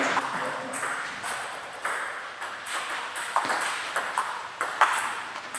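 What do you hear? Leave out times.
Table tennis balls clicking off bats and tables, many short hits throughout from rallies at several tables.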